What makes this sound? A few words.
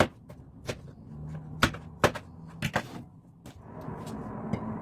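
food preparation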